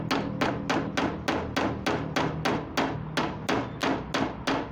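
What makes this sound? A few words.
hammer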